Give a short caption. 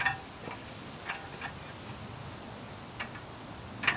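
Scattered clicks and knocks of an old, unused cable being pulled off a wall.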